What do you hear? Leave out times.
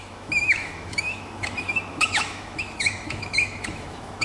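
Felt-tip marker squeaking on a whiteboard while writing: a run of a dozen or so short, high squeaks, each a stroke of the pen, with brief gaps between them.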